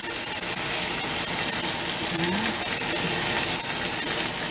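Chicken breasts sizzling in a hot frying pan: a steady, even hiss.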